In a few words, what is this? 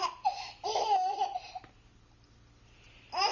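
baby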